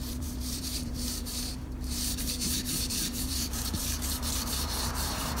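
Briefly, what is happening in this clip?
Vine charcoal scratching across newsprint paper in short, irregular strokes as construction lines are drawn. It is faint, over a steady low hum.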